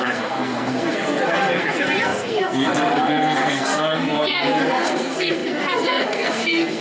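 Indistinct chatter of several voices talking at once, with no words standing out, some of them higher-pitched.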